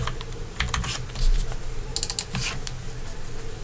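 Computer keyboard keys tapped in short irregular runs: a few presses near the start and a quick cluster just past the middle, over a low steady hum. A dull low thump about one and a half seconds in is the loudest sound.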